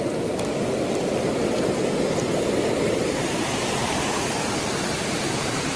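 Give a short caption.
River rapids rushing steadily: an even, unbroken water noise.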